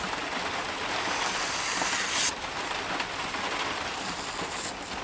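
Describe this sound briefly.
A sharp knife slicing and rustling a sheet of printed paper, with two longer hissing cuts through the sheet, over a steady hiss.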